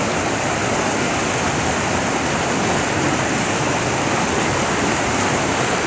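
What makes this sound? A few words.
creek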